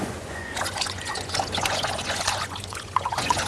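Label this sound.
water splashing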